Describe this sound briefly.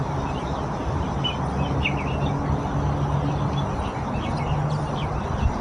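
Outdoor ambience of birds chirping, many short scattered calls, over a steady rushing background noise.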